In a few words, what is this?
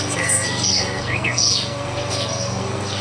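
bird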